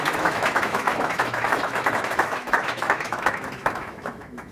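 Audience applauding, the clapping thinning out and dying away over the last second or so.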